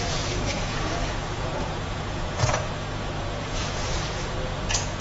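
A few sharp clicks of a computer mouse and keyboard: one at the start, one near the middle, then a quick run of three or four near the end, over a faint steady hum.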